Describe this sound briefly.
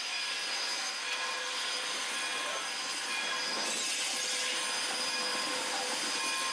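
Pere Marquette 1225, a 2-8-4 Berkshire steam locomotive, rolling slowly past with its wheels squealing on the rail in steady high-pitched tones, broken by a few short bursts of steam hiss.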